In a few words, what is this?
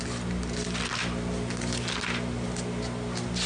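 paper pages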